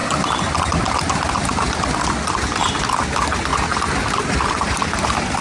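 Hooves of a group of Marwari horses clip-clopping, many hoofbeats overlapping.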